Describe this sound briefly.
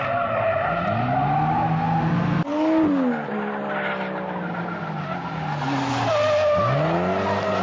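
Drift cars sliding through a course: engines revving hard and easing off in repeated rises and falls, with tyres screeching through the slides.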